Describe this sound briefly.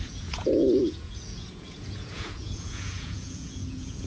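Outdoor swamp ambience.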